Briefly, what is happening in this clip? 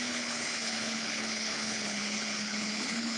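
Turbocharged diesel engine of an International 966 Pro Stock pulling tractor at full power during a pull.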